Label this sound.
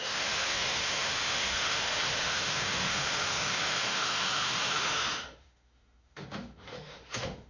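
hair dryer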